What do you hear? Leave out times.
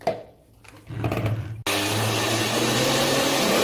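Countertop electric blender grinding soaked rice with water into a batter.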